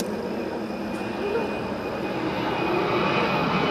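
Jet airliner's engines running on the runway: a steady high whine over a rushing noise, growing a little louder near the end as the plane gathers speed.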